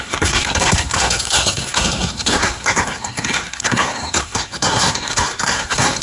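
Hoofbeats of a horse cantering in a circle on loose dirt on a lunge line: a run of dull thuds, loudest when the horse passes close near the end.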